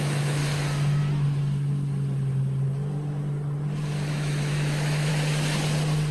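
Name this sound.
waves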